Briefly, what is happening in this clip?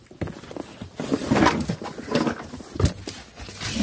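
Handling noise as a hanging Halloween reaper decoration is pulled out of its cardboard box: irregular rustling and crinkling of its thin black robe and packaging, with knocks against the box.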